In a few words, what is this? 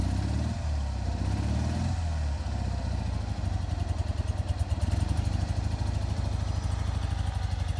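motorcycle engine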